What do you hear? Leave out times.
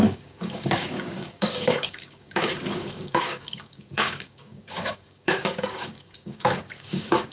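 Boiled water pouring from a plastic jug into an enamel pot of chopped okroshka ingredients, while a spoon stirs the mixture and knocks irregularly against the pot.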